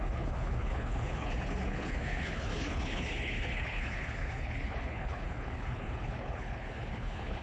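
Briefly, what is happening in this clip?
TasRail diesel locomotive 2054 running light engine over a level crossing.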